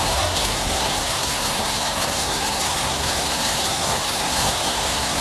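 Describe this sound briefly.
Fountain jets splashing steadily into their pool, a continuous rush of falling water.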